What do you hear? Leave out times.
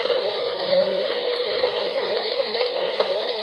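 Steady rain: an even hiss of falling drops.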